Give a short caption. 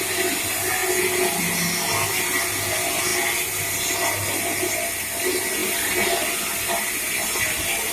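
Electric plate rolling machine running steadily, its motor, belt, gearbox and chain drive turning the rolls as a steel plate is bent into a cylinder.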